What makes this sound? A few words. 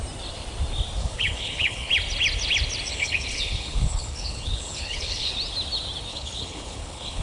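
insect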